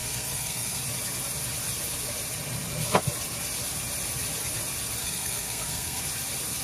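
Tap water running steadily into a utility sink as small metal hand-plane parts are rinsed under the stream. A little over two and a half seconds in, one sharp clack as a small metal part meets the sink.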